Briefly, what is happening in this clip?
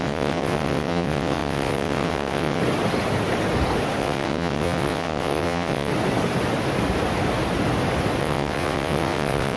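Shallow rocky stream rushing over stones, a steady, unbroken water noise.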